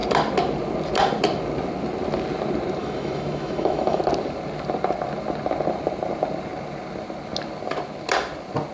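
Electric kettle with an egg in its near-boiling water, simmering softly with a steady low hum and scattered small ticks and clicks. There is a sharper click about eight seconds in.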